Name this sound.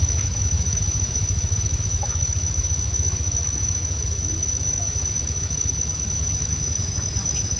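insects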